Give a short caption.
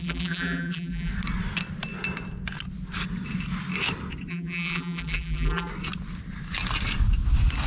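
Aluminium carabiners and quickdraws on a climbing harness rack clinking and jangling in irregular bursts as the climber moves and handles the gear.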